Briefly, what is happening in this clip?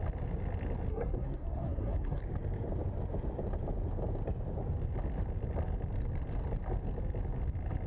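Steady low road and rolling noise of a velomobile riding over city pavement, picked up by a camera on its nose fairing.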